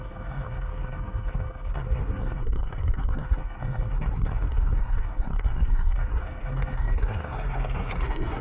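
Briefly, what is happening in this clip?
1957 Massey Ferguson 35's 2.3-litre four-cylinder diesel engine idling steadily with a diesel knock, heard close to the engine.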